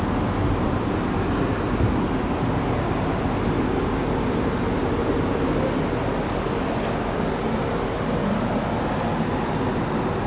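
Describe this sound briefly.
Steady background noise of a large museum hall, with faint, indistinct voices of other people talking.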